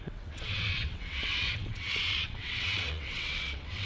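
A bird calling over and over in short harsh calls, about two a second, over a low steady hum.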